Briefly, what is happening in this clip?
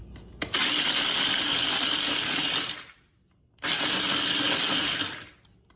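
Mini food processor grinding garlic croutons into crumbs, run in pulses.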